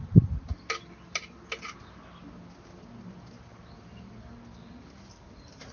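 Handling noise from gardening work in a wheelbarrow: a few low thumps, then three light, sharp clicks about a second apart, and a quiet stretch with one more click near the end.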